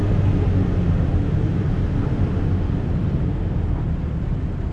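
Vehicle driving slowly: a steady low engine rumble with tyre and road noise, easing off slightly in the second half.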